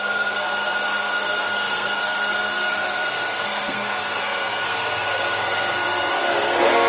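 Homemade soda-can hair dryer running, its small motor-driven fan blowing a steady rush of air with a steady whine in it. About six and a half seconds in, a higher whine rises and holds, and the sound gets a little louder.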